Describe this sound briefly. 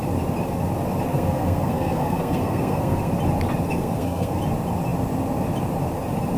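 MAZ Zubr truck crane on the move: its diesel engine and the road noise make a steady rumble.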